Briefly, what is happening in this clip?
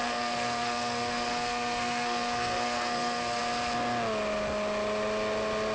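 Electric motor and propeller of a Skywalker 168 model plane running in flight, a steady whine over rushing air.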